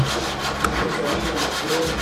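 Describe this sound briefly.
Brass-backed handsaw (backsaw) cutting across a hardwood board with quick, even back-and-forth strokes, rasping steadily as it cuts the shoulder of a half-lap joint.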